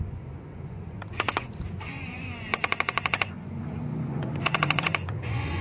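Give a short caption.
Electric motors of a Huina remote-control toy excavator whining as the arm and boom move.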